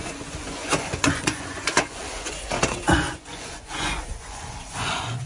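Body, clothing and camera scraping and rubbing against rock and clay while crawling through a tight cave squeeze: irregular scrapes with scattered knocks.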